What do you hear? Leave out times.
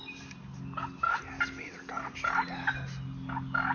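Wild turkey gobbler gobbling repeatedly. Scattered short calls come first.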